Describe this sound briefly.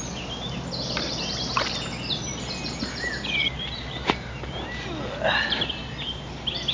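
Woodland birds singing throughout.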